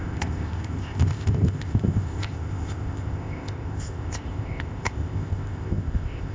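Close-up eating sounds of a person picking at and sucking meat from a cooked crab: scattered sharp clicks and smacks of shell and lips at irregular moments, over a steady low rumble.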